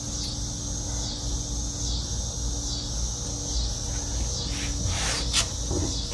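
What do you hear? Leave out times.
Insects singing in chorus.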